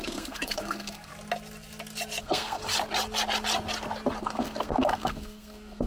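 Wooden stirring stick scraping and knocking around a flexible plastic tub as it mixes thick antifouling paint, in irregular strokes that are loudest about five seconds in.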